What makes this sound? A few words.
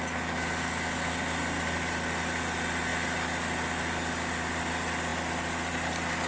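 tractor engine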